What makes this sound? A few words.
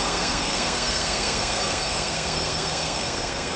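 background noise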